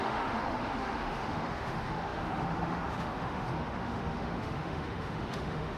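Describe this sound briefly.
Steady city traffic noise: cars running along the street as a continuous hum.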